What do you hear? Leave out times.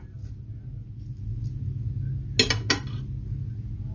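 Metal fork clinking against a ceramic plate while pulling apart tender baked turkey meat.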